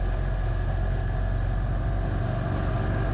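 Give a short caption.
Harley-Davidson Dyna Low Rider's air-cooled V-twin engine running steadily while riding at moderate track speed, heard close up from the handlebars. Its note shifts slightly in pitch with the throttle.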